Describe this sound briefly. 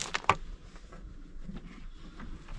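Shovel digging and scraping into dry, stony earth in irregular strokes, the blade grating through soil and knocking against small stones.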